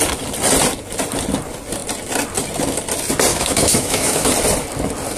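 Plastic and cardboard packaging of a boxed action figure being handled and pulled open: continuous crinkling and crackling with several sharper cracks.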